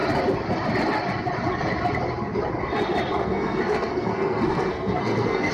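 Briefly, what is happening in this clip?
Kolkata tram car running along street rails, its wheels rumbling and clattering, heard from inside the car.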